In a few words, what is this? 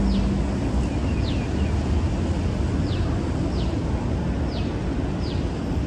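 bird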